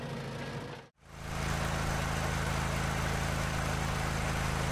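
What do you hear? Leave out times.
A heavy construction-machine engine idling steadily with a low, even hum.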